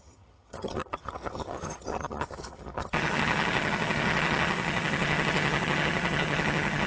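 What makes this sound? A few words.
tractor engine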